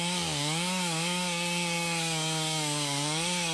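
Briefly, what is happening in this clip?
Two-stroke chainsaw cutting up felled pine trees, the engine revving up and down again and again as it cuts.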